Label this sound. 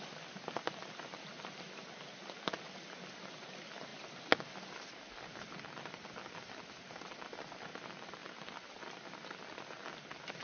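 rain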